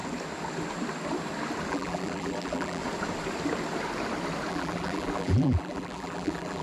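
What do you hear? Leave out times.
Shallow rocky stream running steadily over and between stones, an even rush of water.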